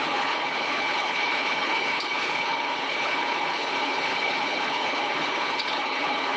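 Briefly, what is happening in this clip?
Vertical milling machine running a 3/16-inch end mill through a small metal part to mill a slot: a steady whine at several fixed pitches over a cutting hiss.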